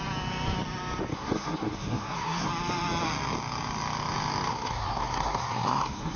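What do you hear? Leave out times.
Radio-controlled racing boat's engine running at a high-pitched, insect-like whine as the boat speeds past.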